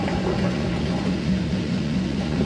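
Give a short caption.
Maytag top-load washer spinning its basket during a spray rinse, its motor and drain pump running with a steady low hum.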